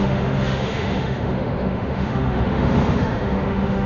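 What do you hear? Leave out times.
Scania R620's V8 diesel engine heard from inside the cab, running as the truck rounds a roundabout.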